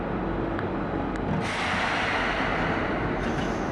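Seibu 2000 series electric commuter train standing at the platform, about to depart, under a steady low rumble. A loud hiss starts about one and a half seconds in and lasts nearly two seconds, followed by a shorter, higher hiss near the end.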